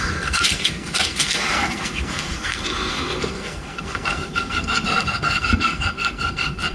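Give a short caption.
Single-edge razor blade scraping the remains of the old fibre gasket and its adhesive off the aluminium crankcase mating surface of a Briggs & Stratton Intek V-twin, by hand. It goes in short scratchy strokes that come in clusters.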